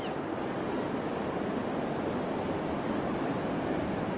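Ocean surf breaking on a sandy beach: a steady, even wash of noise that does not let up.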